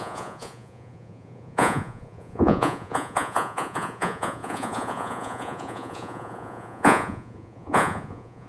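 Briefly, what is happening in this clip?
Ping pong balls bouncing on a hardwood floor: sharp clicks come in repeated runs, each run quickening as a ball settles.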